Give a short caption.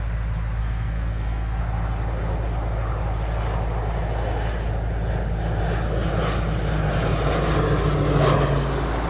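Low-flying crop-dusting airplane passing overhead.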